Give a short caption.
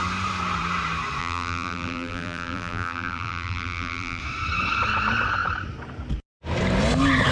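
BMW drift car sliding on concrete, its tyres squealing continuously as the engine revs rise and fall.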